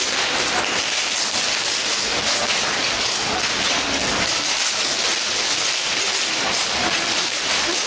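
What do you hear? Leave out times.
Many Irish dancers' hard shoes clattering on a stone floor in unison, a dense, continuous rattle of fast heel and toe strikes.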